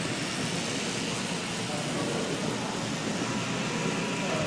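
Steady background noise of a busy train show hall: an even hiss with no distinct events.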